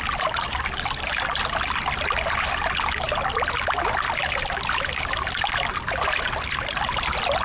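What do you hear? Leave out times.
A small stream of water trickling and splashing steadily over rocks into a shallow pool, a continuous bubbling patter.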